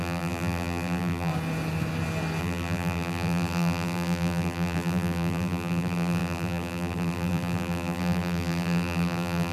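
Snowmobile engine running at a steady cruising speed, a constant drone that neither rises nor falls.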